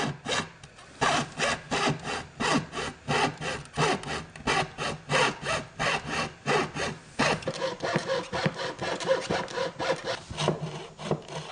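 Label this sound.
hand saw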